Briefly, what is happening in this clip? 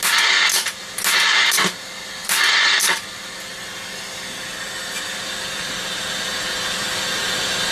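Nordmende Transita transistor radio's loudspeaker hissing with static, off station.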